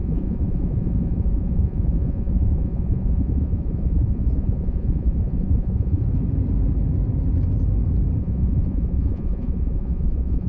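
Steady low rumble inside the cabin of an Airbus A320 rolling on the ground, its jet engines running, with a faint whine rising slightly late on.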